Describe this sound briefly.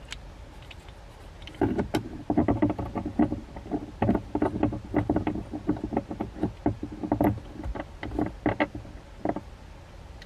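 Hands fitting a GoPro mount onto a dashboard phone and camera mount: the parts click, rattle and knock together in several busy spells with quieter pauses between, and a couple of single sharp clicks.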